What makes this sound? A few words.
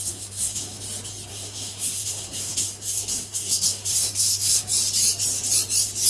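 knife sharpening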